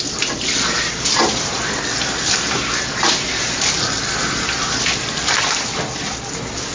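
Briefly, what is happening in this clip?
Water running from a hand-held bath sprayer and splashing over a soapy dog and into a grooming tub, a steady hiss with a few brief knocks.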